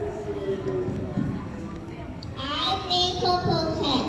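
Speech: young children's voices reciting, with one long drawn-out word in the first second and louder speaking from about two and a half seconds in.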